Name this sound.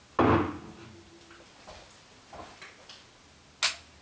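door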